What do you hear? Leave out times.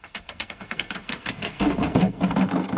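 Wooden bed slats on webbing straps clattering against each other in quick knocks as they are slid along a rail and bunched together by hand, retracting an extending slatted bed.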